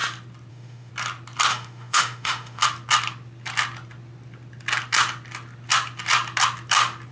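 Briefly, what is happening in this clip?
3x3 Rubik's Cube being turned quickly by hand.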